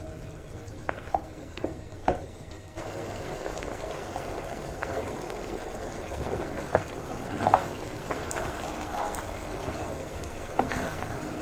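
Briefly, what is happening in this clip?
Oxtail stew simmering in a nonstick frying pan while a cooking spoon stirs it: scattered knocks and scrapes of the spoon against the pan over a soft sizzle of the sauce.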